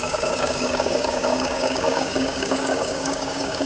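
Thin stream of water from a bottle refill machine's spout running steadily into a plastic bottle as it fills.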